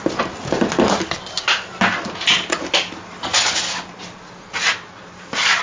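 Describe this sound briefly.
A plastic food-storage tub's snap-on lid pulled off with clicks and rustles.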